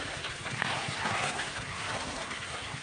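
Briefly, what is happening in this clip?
Water trickling and splashing, a steady noisy wash with small scattered splashes.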